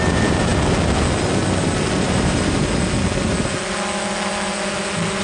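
Multirotor drone's motors and propellers running, heard from its onboard camera. A rushing noise for the first few seconds gives way to a steady whine of several even tones a little before the fourth second.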